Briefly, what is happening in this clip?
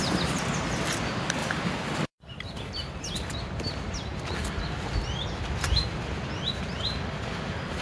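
Footsteps on a wet gravel path with birds chirping.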